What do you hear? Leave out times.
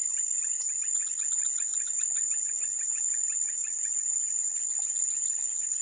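Dense chorus of insects.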